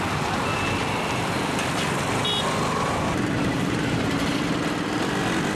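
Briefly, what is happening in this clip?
Busy street traffic, mostly small motorcycles with a few cars passing: a steady, continuous rumble of engines and road noise.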